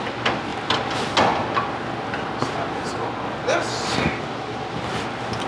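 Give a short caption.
Scattered clicks and knocks of tools and metal parts being handled, over a steady hum.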